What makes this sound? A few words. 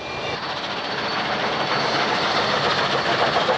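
steam whistle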